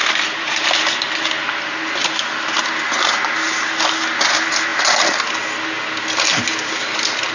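Baking paper rustling and crinkling in scattered short crackles as a thin sheet of pastry dough is laid over a tart and pressed flat by hand, over a steady low hum.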